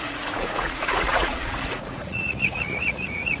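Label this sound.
wading footsteps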